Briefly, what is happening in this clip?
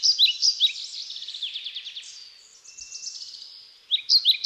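Songbird singing two phrases of rapid, repeated high chirps.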